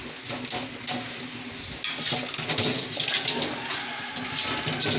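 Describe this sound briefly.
A ladle knocking and scraping against a large aluminium pan of soup as it is stirred: a few sharp clinks.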